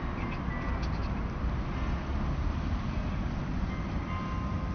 Bells of the Grote Kerk in the distance, on soundwalk
Zoetermeer, The Netherlands, 13 October, 17:30